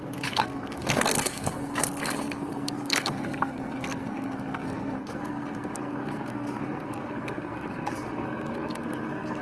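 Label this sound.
boat engine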